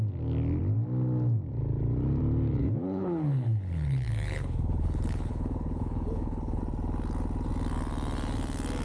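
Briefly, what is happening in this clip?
Snow bike engine (a dirt bike on a Timbersled track kit) revving up and down several times while riding through deep powder.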